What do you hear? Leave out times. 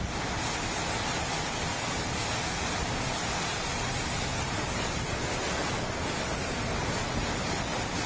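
Typhoon wind and torrential rain: a loud, steady rush with wind buffeting the microphone.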